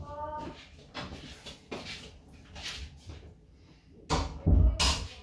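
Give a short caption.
Thumps, knocks and rustling of a person moving about a small room.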